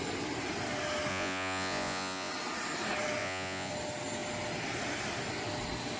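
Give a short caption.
Shark Ultralight Pet Pro corded stick vacuum running on carpet: a steady motor whine with a faint held tone.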